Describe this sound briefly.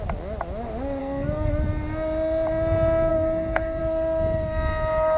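MP-JET .061 model-aircraft engine running at high speed with an APC 6x3 propeller.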